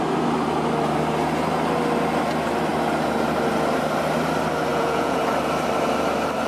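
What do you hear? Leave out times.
Valmet 840.3 forwarder's diesel engine running under load as the loaded machine crawls through deep mud on tracked bogie wheels.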